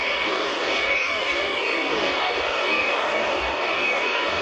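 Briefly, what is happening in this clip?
Antonov An-124's four Progress D-18T turbofan engines running: a loud, steady roar with a high whine held over it.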